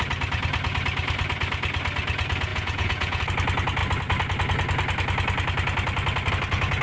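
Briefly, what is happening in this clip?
Boat engine running steadily with a rapid, even chugging.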